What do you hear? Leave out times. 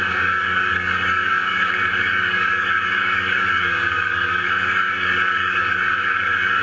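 Steady whine of a scratch-built tricopter's three electric motors and propellers in flight, recorded by the onboard camera.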